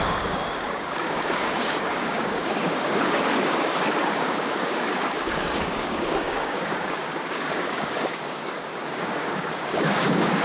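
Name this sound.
waves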